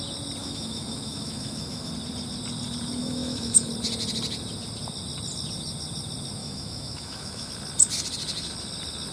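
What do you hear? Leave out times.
Steady chorus of insects chirring at several high pitches, with a few short clicks now and then.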